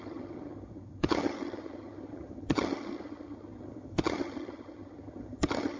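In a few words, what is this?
pistol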